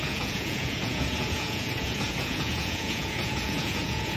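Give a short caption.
Loaded double-stack container freight wagons rolling past at speed: a steady rumble and rail noise from the wheels on the track, with clickety-clack of wheels over the rail joints.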